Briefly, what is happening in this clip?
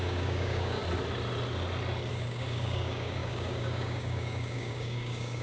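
Laguna 6/12 combination belt/disc sander running steadily, its motor humming.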